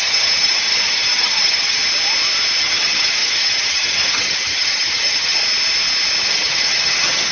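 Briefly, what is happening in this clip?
Milling machine end mill cutting an aluminium block under flood coolant: a steady high-pitched whine over a hiss.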